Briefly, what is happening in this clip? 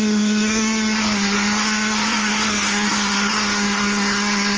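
Limited Super Stock pulling tractor's diesel engine at full throttle under the load of the brake sled.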